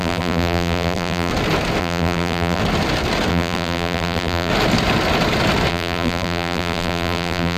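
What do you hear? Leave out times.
Heavy downpour falling on a car, heard from inside the car: a steady, even rush of rain.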